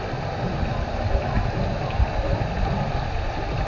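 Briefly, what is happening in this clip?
Swimming-pool water lapping, a steady wash of noise with an uneven low rumble underneath.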